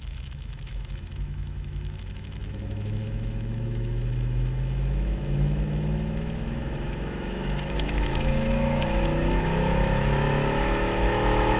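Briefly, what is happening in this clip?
GMC pickup engine under full load pulling a truck-pull sled.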